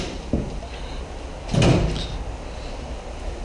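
A door knocking once, loudest about one and a half seconds in, with a couple of lighter knocks and clicks before it.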